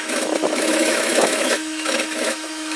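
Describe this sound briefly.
Hand file rasping in quick back-and-forth strokes across the edge of a steel katana blade clamped in a vise.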